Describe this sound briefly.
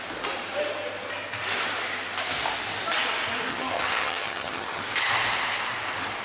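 Indoor ice hockey game: players and spectators shouting, with frequent clacks of sticks on the puck and thuds against the boards, echoing in the rink.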